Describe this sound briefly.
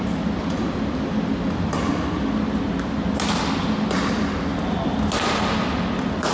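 Badminton rackets striking a shuttlecock in a rally.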